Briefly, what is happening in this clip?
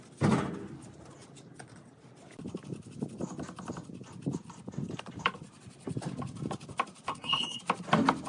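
Paintbrush bristles dabbing and scrubbing wood finish into rough end-grain blocks: faint, irregular scratching and light tapping.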